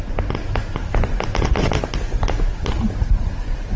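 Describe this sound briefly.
A cat's claws picking and snagging at a fabric blanket: irregular sharp clicks and ticks, bunched in quick runs with short gaps between.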